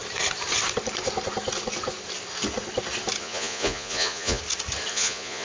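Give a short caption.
Irregular light taps and knocks: a toddler's bare feet pattering on a vinyl floor and the large adult shoe he is carrying bumping against the door and floor.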